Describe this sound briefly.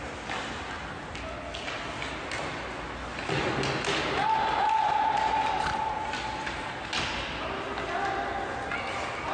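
Ice hockey play in a large, echoing arena: scattered sharp knocks of puck and sticks against the ice and boards.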